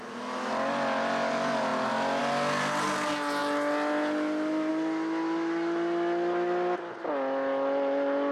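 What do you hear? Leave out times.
3-litre BMW E30 hillclimb race car's engine at high revs under hard acceleration. Its note jumps in pitch at each gear change.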